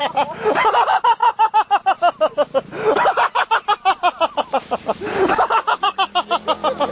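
Someone laughing hard in long runs of quick, repeated ha-ha bursts, with short breaks for breath between the runs.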